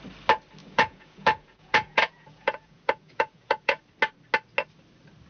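Blacksmith's hammer striking red-hot iron on an anvil: a run of about a dozen sharp, ringing blows at roughly three a second, stopping about four and a half seconds in.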